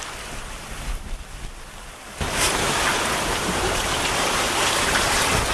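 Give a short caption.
Wind buffeting the microphone over the rush of choppy sea around a sailing yacht under way.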